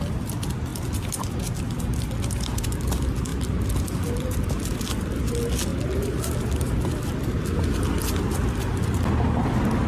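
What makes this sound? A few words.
traffic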